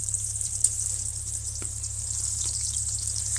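Whole pointed gourds (potol) frying in hot oil in a karahi: a steady sizzling hiss with scattered pops, growing louder near the end.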